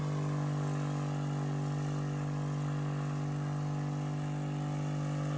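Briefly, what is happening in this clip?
Dodge Dakota V8 held at steady high revs in a burnout, rear tyres spinning against the pavement.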